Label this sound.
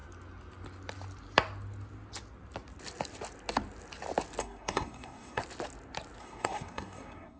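can opening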